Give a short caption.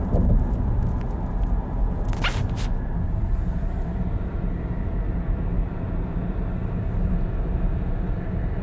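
A car driving: steady low road and engine rumble.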